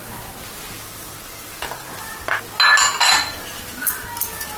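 Kitchen utensils clinking: a few scattered sharp clinks, with the loudest cluster about three seconds in ringing briefly.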